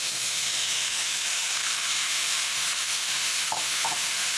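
Oil sizzling in a frying pan as a heap of chopped gongura (sorrel) leaves is tipped onto frying potatoes. The sizzle grows louder as the wet leaves hit the hot oil.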